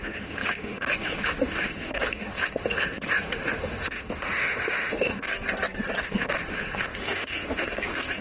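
Close-miked eating: wet chewing and lip-smacking with many small clicks as curry and rice are eaten by hand, and fingers squelching through the rice toward the end.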